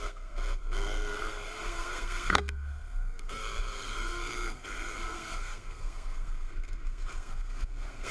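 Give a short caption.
KTM 65 SX two-stroke single-cylinder engine revving hard as the dirt bike is ridden, its pitch rising and falling over and over with each throttle opening and gear change.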